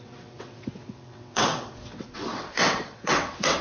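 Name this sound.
golf ball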